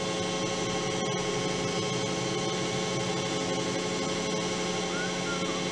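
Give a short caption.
Steady electrical hum: several steady tones over a faint hiss.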